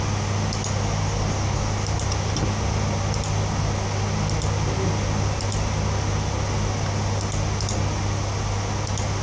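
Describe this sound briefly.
About nine sparse clicks of keys or buttons being pressed, each a quick double click, at irregular spacing. They sit over a steady low hum and faint hiss.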